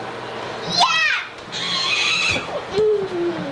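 A young child's voice squealing: a high cry that falls steeply in pitch about half a second in, a shrill squeal just after, and a lower drawn-out falling vocal sound near the end.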